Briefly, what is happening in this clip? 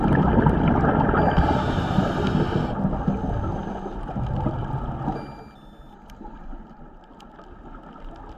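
Underwater sound of a scuba diver breathing through a regulator.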